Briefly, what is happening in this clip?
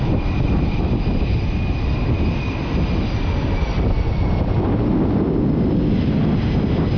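Jet aircraft engines running.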